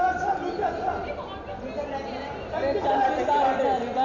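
Many voices talking over one another: the chatter of a crowd of press photographers calling out to the people posing.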